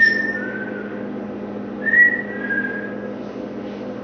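A person whistling a short two-note call, a high note stepping down to a lower one, twice, as a sample for a reply to copy. A steady low hum runs underneath.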